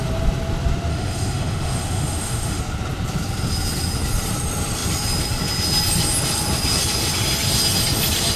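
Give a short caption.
Commuter electric multiple unit sounding its horn in a few short blasts.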